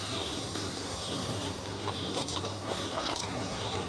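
Someone eating thick rice noodles with chopsticks: a scatter of small clicks and slurps from about two seconds in, over a steady background hum.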